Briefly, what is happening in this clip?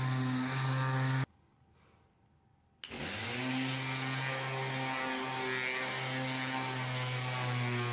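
Random orbital sander running steadily against a fiberglass boat hull, a strong even hum with a rough scrubbing edge.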